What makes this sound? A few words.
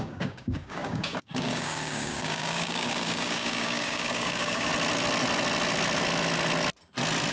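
power drill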